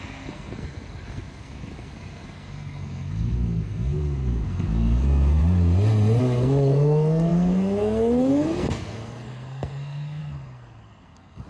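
Nissan Skyline R34's straight-six pulling away hard, its engine note climbing steeply for about four seconds. The note then breaks off sharply at a gear change and fades as the car drives off.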